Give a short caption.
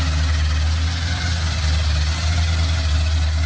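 Supercharged engine of a box Chevy with a blower through the hood, idling with a steady deep rumble.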